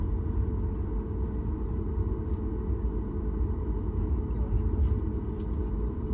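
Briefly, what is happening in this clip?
Cabin noise of a Boeing 737 MAX 8 taxiing, heard inside the cabin over the wing: its CFM LEAP-1B engines at low taxi power give a steady, deep rumble.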